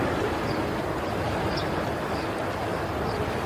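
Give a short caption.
Steady rushing noise of churning, splashing water.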